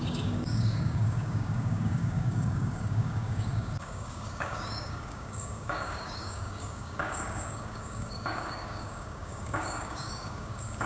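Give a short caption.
Forest ambience with small birds chirping.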